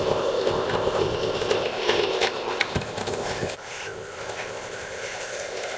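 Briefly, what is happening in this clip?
Skateboard wheels rolling on concrete and asphalt, with sharp clacks of the board popping, flipping and landing.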